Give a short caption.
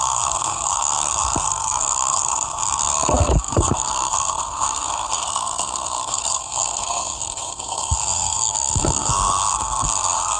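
A broken loudspeaker driver, its dust cap dented and surround torn, is driven hard with a bass-heavy track. It gives a deep throbbing bass under a steady buzzing hum.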